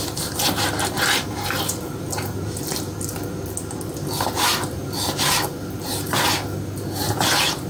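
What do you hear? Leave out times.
Kitchen knife slicing raw chicken breast into strips on a cutting board: faint, irregular cuts and light taps of the blade on the board, coming in small clusters.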